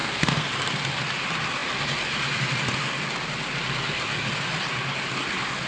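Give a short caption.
Model trains running on a layout: a steady rolling rumble with a wavering hum and a few sharp clicks here and there.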